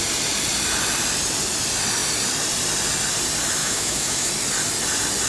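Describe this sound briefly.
Gravity-feed airbrush spraying paint.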